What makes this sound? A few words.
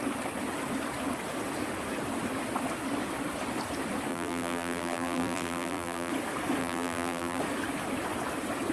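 river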